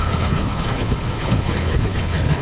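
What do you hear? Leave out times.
Train running, heard from inside the carriage.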